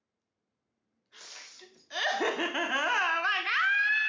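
After about a second of silence, a woman's breath, then excited wavering laughter that rises into a long, high-pitched squeal of delight.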